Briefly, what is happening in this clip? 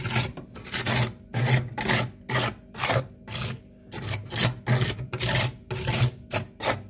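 Thick frost and ice being scraped off the inside walls of a freezer.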